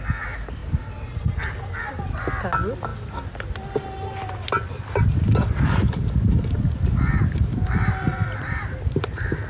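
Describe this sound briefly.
Birds calling over and over in short, repeated calls, with scattered clicks and knocks of a wooden spoon stirring a metal cooking pot.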